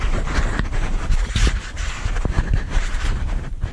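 Wind buffeting the microphone on a moving bicycle, a heavy low rumble with a rough hiss over it.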